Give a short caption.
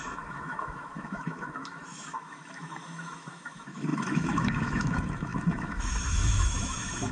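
Scuba regulator breathing heard underwater.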